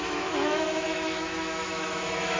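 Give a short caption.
DJI Mavic Mini drone's propellers humming in flight.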